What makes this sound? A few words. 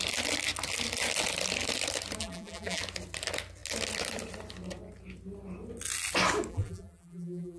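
snack wrapper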